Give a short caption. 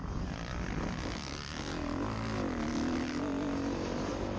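Motocross dirt bike engine running hard around a track, its pitch rising and falling repeatedly as the rider revs and shifts, heard close up from an onboard helmet camera.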